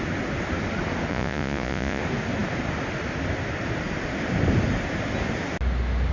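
Surf washing onto a beach with wind, a steady hiss of breaking waves. About a second before the end it cuts abruptly to a heavier low rumble of wind buffeting the microphone.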